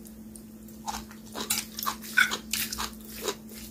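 A metal serving spoon tossing a meat-and-herb salad in a stainless steel bowl: soft, irregular crunches and clicks, starting about a second in.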